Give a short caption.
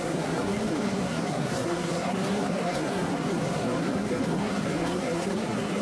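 Steady machine din of automatic steam shirt-ironing machines and other laundry pressing machinery running.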